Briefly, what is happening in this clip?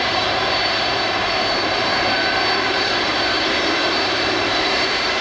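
Jet engines of a taxiing twin-engine Boeing 777 airliner at taxi power, a steady rumble and hiss.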